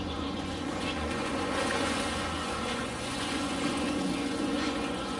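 Pool water sloshing and splashing as a polar bear hauls itself out of the water onto the rocks, over a low hum that fades about halfway through.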